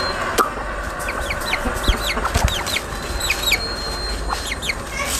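Young chickens calling with a quick string of short, high, falling peeps, with one sharp click under half a second in.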